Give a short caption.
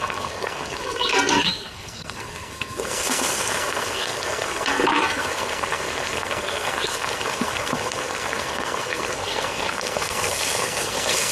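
Fish curry bubbling at a boil in a wide metal karahi.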